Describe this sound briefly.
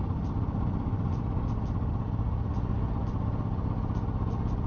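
Royal Enfield motorcycle engine running steadily on the move over a low rumbling noise.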